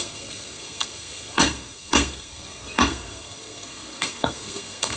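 Heavy butcher's cleaver chopping mutton on a wooden stump chopping block: a run of sharp, unevenly spaced chops, the hardest three in the middle, then lighter quick ones near the end.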